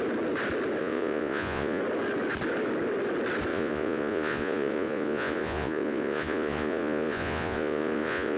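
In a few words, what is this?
marching footsteps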